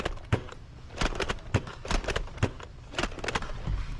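Irregular sharp snaps and clacks, several in quick succession, from foam-dart blasters firing during a Nerf skirmish.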